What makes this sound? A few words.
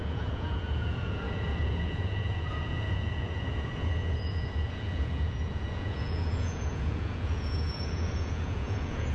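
subway train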